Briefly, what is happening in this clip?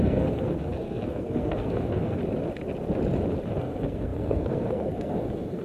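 Steady wind rush on the microphone of a camera moving fast along a dirt trail, with faint crunching and a few small rattles from the ride.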